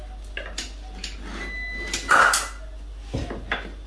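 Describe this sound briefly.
A manual caulking gun working as adhesive is run under a batten.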